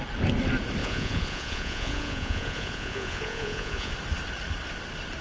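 Small tour boat under way: a steady low rumble from its motor mixed with wind and water noise against the hull.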